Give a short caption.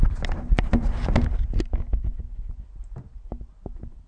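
Microphone handling noise from a handheld recorder as hands fit a headphone onto the foam block pressed against it.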